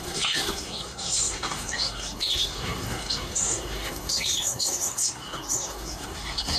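A room full of finches and other small cage birds chirping, with many short high calls scattered through and overlapping.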